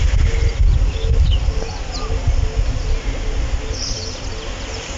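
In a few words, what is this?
bee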